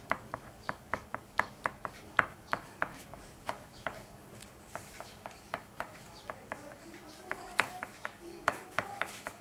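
Green pastel crayon hatched over paper in quick short strokes, each stroke a sharp tick, about two to three a second, with a lull in the middle before the strokes come thick again near the end.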